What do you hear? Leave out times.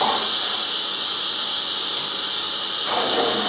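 Cooled wort running from a counterflow chiller's outlet hose into a plastic fermenter.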